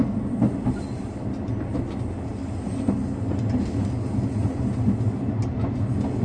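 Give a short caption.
Diesel railcar running, heard at the gangway between two cars.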